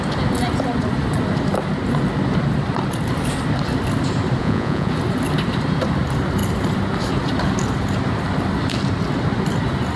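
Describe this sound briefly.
Steady background noise with a low hum, broken by scattered short slaps and knocks as a ball is passed and caught and feet move on a hard court.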